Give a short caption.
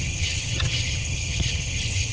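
A steady night chorus of crickets and other insects.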